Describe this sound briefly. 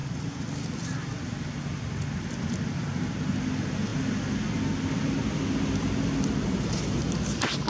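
Steady outdoor background noise, mostly a low rumble, with a few faint clicks.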